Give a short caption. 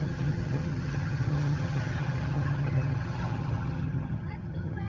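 A boat's motor running.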